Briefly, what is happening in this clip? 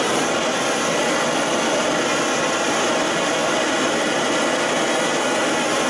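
Gas blowtorch burning steadily with a loud, even rushing noise as it heats steel parts in a metal can for heat blueing.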